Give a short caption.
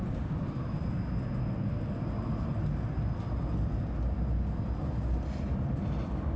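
71-931M Vityaz-M tram running along the track: a steady rumble of wheels on rails, with a faint high-pitched whine that comes and goes and a few short clicks.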